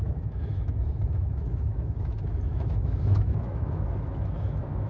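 Jeep Wrangler JK Unlimited driving down a dirt backroad, a steady low rumble of engine and tyres. A couple of short knocks come about two and a half seconds in.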